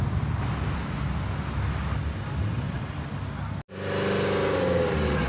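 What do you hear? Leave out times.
Vehicle running.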